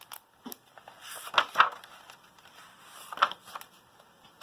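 Pages of a hardcover picture book being turned by hand: a few light taps and clicks, then paper swishes with a crackle, the loudest just under two seconds in and a shorter one at about three and a half seconds.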